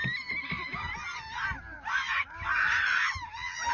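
People screaming in fright inside a car: long, high-pitched shrieks that rise and fall, loudest a little after the middle.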